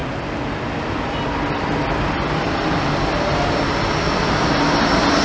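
Bombardier Flexity 2 tram approaching on the street track and passing close by, its running noise growing steadily louder, with a whine coming in over the last couple of seconds.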